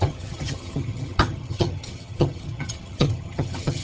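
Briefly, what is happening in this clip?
Heavy Chinese cleaver chopping through roast poultry, bone and all, knocking into a thick end-grain wooden chopping block.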